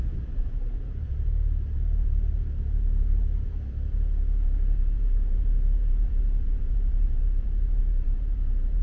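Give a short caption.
Steady low rumble of motor-vehicle traffic.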